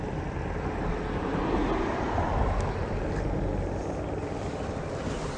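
Steady outdoor background noise: a low rumble under a hiss, with no distinct events.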